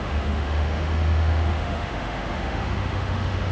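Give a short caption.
2008 Buick Lucerne's 4.6-litre Northstar V8 idling steadily, its low rumble swelling and fading as it is heard from around the car.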